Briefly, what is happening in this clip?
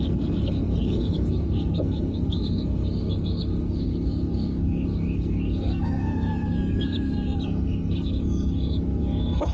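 A brood of chicks peeping continuously in short high cheeps.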